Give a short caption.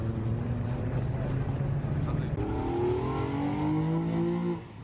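Modified cars accelerating hard past one after another, their engines revving in rising and falling pitch.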